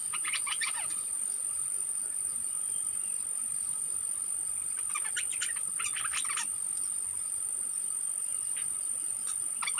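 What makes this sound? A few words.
bulbul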